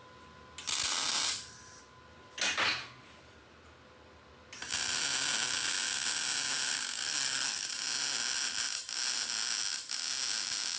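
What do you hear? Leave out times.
Lincoln Electric Power MIG 211 MIG welding arc on steel left uncleaned: two short starts.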